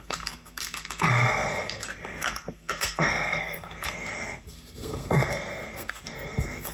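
Cardboard game tiles being handled and pressed into a 3D-printed plastic holder: scattered light clicks and taps, with short rustling slides between them.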